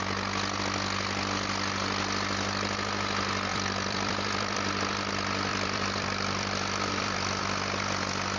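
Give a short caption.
Zetor Crystal 8011 tractor's four-cylinder diesel engine running steadily under load as it pulls a plough through the soil.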